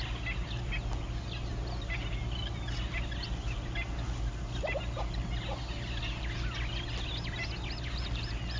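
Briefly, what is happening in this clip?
Wild birds calling in a busy chorus of short chirps and fowl-like clucking calls.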